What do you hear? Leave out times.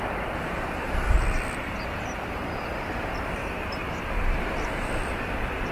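Steady noise of a taxiing Airbus A350-900 airliner.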